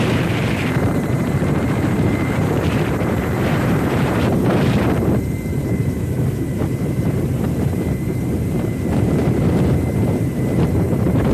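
Firefighting helicopter in flight, heard loud from its open door: steady rotor and engine noise with a thin steady whine, and wind buffeting the microphone in uneven gusts.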